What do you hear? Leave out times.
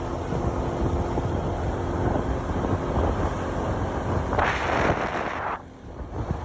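Wind buffeting the microphone of a moving vehicle, with a steady engine drone underneath.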